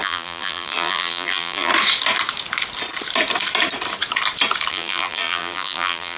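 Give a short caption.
A basenji eating from a stainless-steel bowl set in a wire stand: irregular clinks and rattles of the metal bowl as she works at her food.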